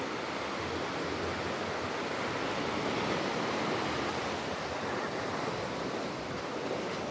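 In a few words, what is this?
ocean waves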